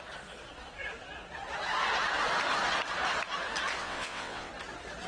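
Audience laughing, swelling about one and a half seconds in, with scattered claps starting among the laughter.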